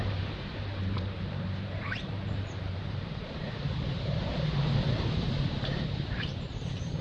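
Outdoor ambience: a steady rushing noise with a low hum underneath, and a few faint high bird chirps about one and a half seconds in and again near the end.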